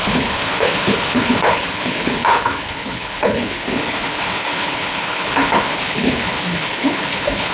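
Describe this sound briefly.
Marinated chicken pieces sizzling as they are sautéed in a stainless steel pot, with a wooden spatula stirring and knocking against the pot.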